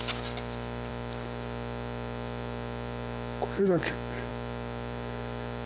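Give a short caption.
Steady electrical mains hum.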